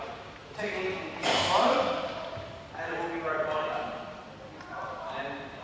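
Speech echoing in a large hall, with one sharp knock or clap about a second in.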